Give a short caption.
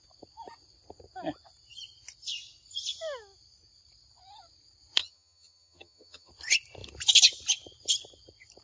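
Steady insect drone in two high, even tones, over scattered soft clicks and crackles.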